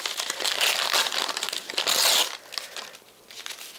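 Paper wrapping crinkling and crumpling as hands unwrap it from a potted plant. It is loudest about two seconds in and dies down after about two and a half seconds.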